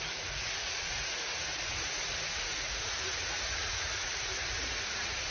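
Steady, even hiss of outdoor background noise with a low rumble underneath; no distinct sound stands out.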